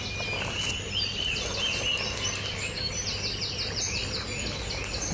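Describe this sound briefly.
Many songbirds singing at once in a dawn chorus, with short chirps and repeated fast trills overlapping throughout.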